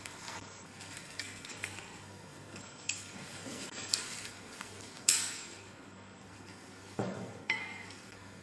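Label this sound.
dishes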